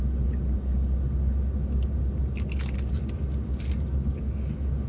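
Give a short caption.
Steady low rumble of an idling vehicle engine, heard from inside the cabin.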